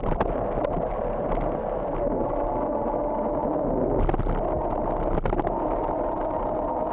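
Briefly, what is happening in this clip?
Bicycle rolling along a paved street, heard from a camera mounted on the bike: steady road and wind noise with a steady hum, and frequent short clicks and knocks as it goes over the pavement.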